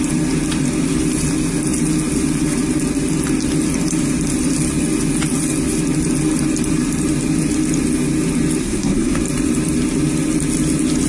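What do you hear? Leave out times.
Mackerel frying in a pan of bubbling oil: a steady sizzle with fine crackling and a few sharp pops.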